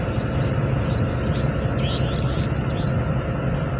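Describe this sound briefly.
Steady drone of a boat engine, low and unchanging, with faint short high chirps now and then.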